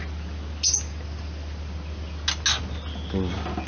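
A white-rumped shama (murai batu) giving a few short, sharp chirps: one about a second in and two close together past the halfway point, over a steady low hum.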